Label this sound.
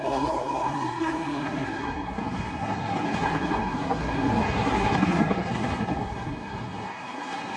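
train horn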